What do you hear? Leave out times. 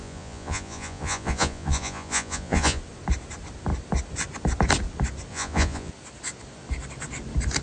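Pen writing on paper: a quick, irregular run of nib scratches and taps, with soft low thuds underneath.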